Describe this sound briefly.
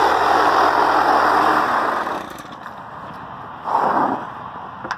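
Stihl KM 110R KombiMotor's small two-stroke engine running steadily, spinning the paddle-broom sweeper through wet snow.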